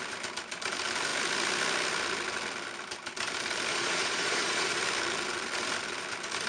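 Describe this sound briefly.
Homemade electric V8 model engine running steadily, giving a rapid, even mechanical clatter.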